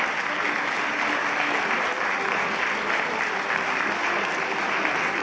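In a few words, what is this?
applause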